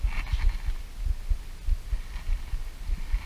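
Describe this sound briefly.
Scattered sharp clicks and light metal taps from hand tools and engine parts being handled during motorcycle engine reassembly, over a low, irregular thumping.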